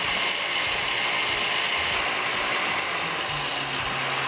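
Countertop blender running steadily, grinding rice with milk into a smooth rice cream.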